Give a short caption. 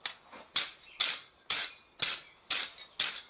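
Hand hammer striking a red-hot steel rod's ball end on an anvil, forging the ball round.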